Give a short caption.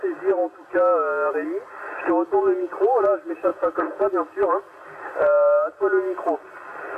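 Another station's voice received over a 27 MHz CB transceiver in upper sideband (SSB): continuous talking, thin and tinny, with no bass and no top.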